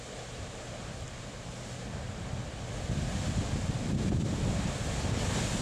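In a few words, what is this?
ocean surf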